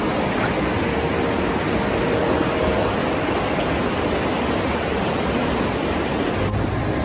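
Steady rush of a waterfall, an even hiss of falling water.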